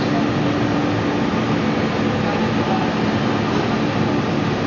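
Scharmann CNC horizontal floor borer running, its column travelling along the bed: a steady mechanical hum with a low steady tone.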